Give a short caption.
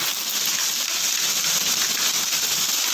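Hail and heavy rain pelting wet concrete paving: a dense, steady hiss with many sharp clicks of hailstones striking.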